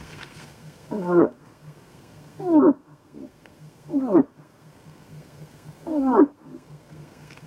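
Bull moose grunts traded back and forth between a moose and a hunter imitating one. There are four short grunts, each dropping in pitch, roughly a second and a half apart.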